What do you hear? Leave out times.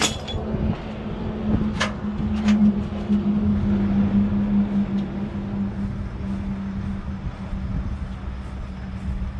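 Clanks and knocks of metal gear and climbing on a steel car-hauler trailer, with perforated steel decks, ladder and straps.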